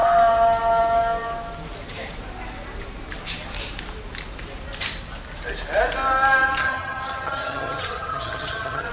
Call for prayer & charleston . Plovdiv
Recorded in motion from inside the mosque, getting out & walking around the central place. There was a band playing & they stopped, waiting the end of the call to restart. Contrast of ambiences & mutual respect...